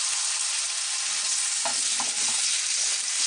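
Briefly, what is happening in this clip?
Cubed potatoes sizzling in oil in a non-stick frying pan and being stirred with a spatula.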